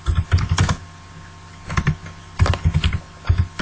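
Typing on a computer keyboard: quick runs of keystrokes, with a pause of about a second after the first run.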